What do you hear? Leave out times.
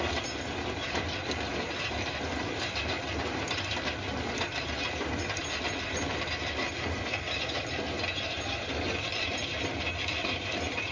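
Line-boring machine running steadily, its drive and gearing turning the boring bar as the cutter machines out the worn pin bore. A continuous mechanical running noise with a thin, steady high whine over a low hum.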